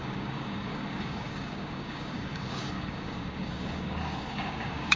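Steady low hum of a car, heard from inside the cabin.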